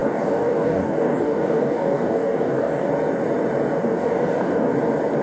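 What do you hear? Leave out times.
Air/propane torch (a TS8000) burning steadily into a Kaowool-lined stacked-brick furnace, a constant, even rushing noise of the flame as it heats a crucible of scrap silver.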